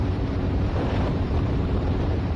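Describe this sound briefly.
Loud wind rush on the microphone of a camera mounted on a motorcycle riding at road speed.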